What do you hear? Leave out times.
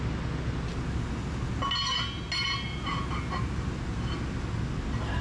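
Steel bearing race clinking and ringing against the hub bore of a Caterpillar D10R final drive as it is set in by hand, chilled from the freezer so that it shrinks to fit.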